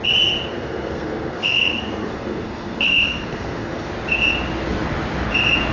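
A traffic guide's whistle blown in five short blasts, about one every second and a half, each a single steady high tone. It is directing traffic while a city bus makes a U-turn on the road.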